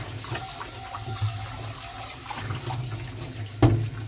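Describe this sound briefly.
Kitchen tap running into a stainless steel sink while dishes are rinsed under it: steady splashing water.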